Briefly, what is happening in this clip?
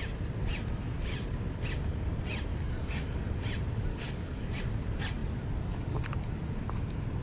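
Outdoor river ambience.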